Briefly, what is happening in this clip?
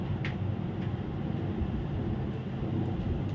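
Light metal ticks and clicks, about five spread out, as a thin steel rod works against a small trimmer blade head, over a steady background hiss.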